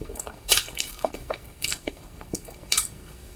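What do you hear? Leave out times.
Close-miked biting and chewing of a soft sponge roll cake, with many sharp, wet mouth clicks.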